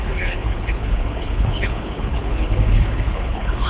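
Busy city street ambience: snatches of passers-by talking over a steady low rumble of road traffic.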